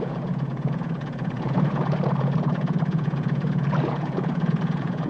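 A small motorboat's engine running steadily, with a low, even hum.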